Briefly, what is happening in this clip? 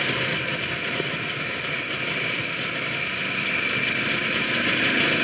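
Moving motorcycle heard from a camera mounted on the bike: engine running under a rush of wind noise that rises and falls with speed.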